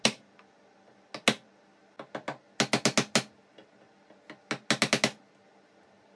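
Sharp knocks of hand-tool strikes on wood: a few single and paired taps, then two quick runs of about five blows each, roughly seven a second.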